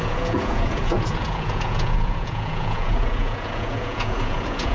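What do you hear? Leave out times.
John Deere 6140M tractor's diesel engine running steadily under load while pulling a tine cultivator through soil, heard from inside the cab. There is a low, even drone with a steady high whine over it and a few short knocks and rattles.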